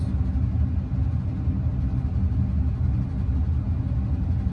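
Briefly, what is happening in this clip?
Steady low rumble with a faint even hum, the constant background drone of machinery or ventilation, with a couple of faint clicks.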